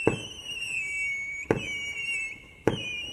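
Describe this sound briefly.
Winda 'Sexy Sisters' 16-shot consumer fireworks cake firing.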